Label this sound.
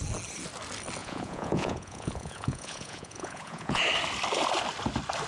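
kayak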